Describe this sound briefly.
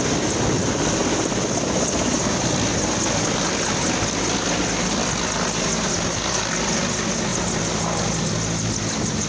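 Mi-8/Mi-17-type twin-turbine helicopter taking off and climbing away: loud, steady rotor noise with a high turbine whine over it.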